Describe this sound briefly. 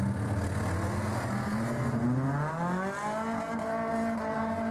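Several small race cars' engines running and revving together, their pitches rising and falling.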